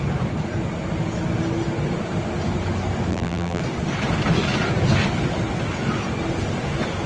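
Interior ride noise of a Solaris Urbino 18 articulated city bus under way: a steady drivetrain hum and tyre noise on a wet road, with a few short rattles about four and a half seconds in.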